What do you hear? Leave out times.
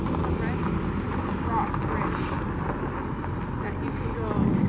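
Indistinct voices of people talking at a distance over a steady outdoor background rumble.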